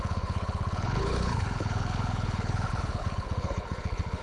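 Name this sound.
scooter engine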